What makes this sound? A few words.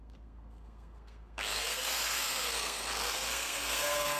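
angle grinder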